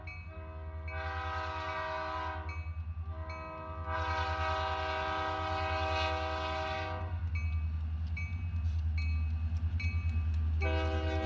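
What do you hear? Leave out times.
Diesel freight locomotive horn blowing the grade-crossing signal as the train approaches: two long blasts, a short one and a long one.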